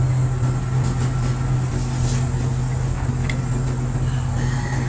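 A steady low machine hum, with a few faint clicks of small carburetor parts being handled.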